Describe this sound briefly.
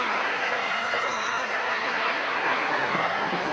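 Steady, even rushing noise without speech.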